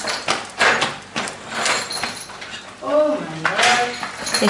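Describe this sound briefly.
A quick run of light taps and knocks in a tiled room.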